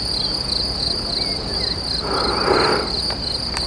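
Insects chirping in a steady, high, evenly pulsing trill. A brief soft rush of noise comes about halfway through, and a few faint clicks near the end.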